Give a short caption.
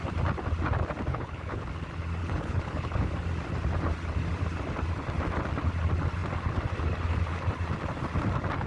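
Passenger train running along the line, heard from an open carriage window: continuous rumble and clatter of wheels on the rails, with wind buffeting the microphone.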